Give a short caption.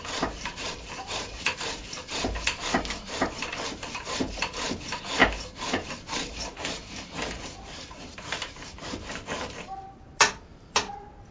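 Wood being bored on a foot-powered pole lathe with a spear-head bit: a dense, rapid scraping and knocking as the work turns back and forth against the bit.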